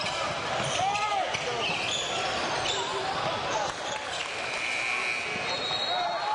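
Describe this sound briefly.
Game sound from a basketball game in a gym: a ball bouncing on the hardwood floor, short sneaker squeaks, and the voices of players and spectators.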